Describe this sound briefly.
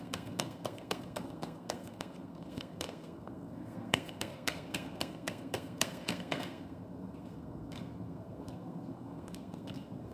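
A tarot deck being shuffled by hand and cards laid out on a hard countertop: runs of quick, crisp card clicks in bursts, with short pauses between them.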